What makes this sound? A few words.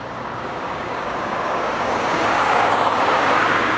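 dog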